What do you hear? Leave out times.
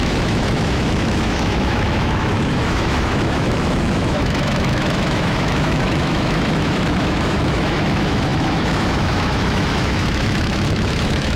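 Racing kart engine running continuously at speed, loud and even, with wind buffeting the microphone.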